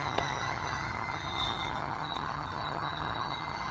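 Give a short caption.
Freight train of covered hopper cars rolling slowly past, a steady rumble of steel wheels on rail with faint thin high squeals and two sharp clicks.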